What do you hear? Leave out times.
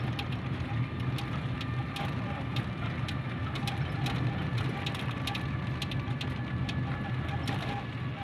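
A small motor vehicle's engine running at a steady speed while on the move, a low steady hum under a dense scatter of crackling clicks and rattles.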